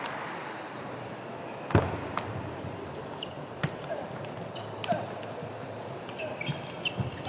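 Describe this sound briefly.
Table tennis ball ticking in short sharp clicks as it is bounced on the table and struck.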